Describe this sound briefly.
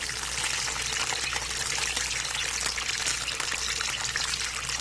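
Hot oil sizzling steadily around pieces of meat frying in a pan.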